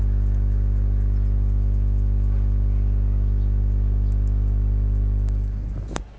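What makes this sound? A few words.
electrical hum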